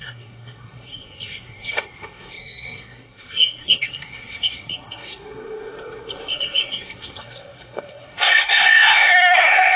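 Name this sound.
rooster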